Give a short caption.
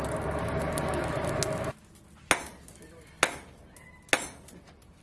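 A charcoal forge fire burns with a steady rushing noise.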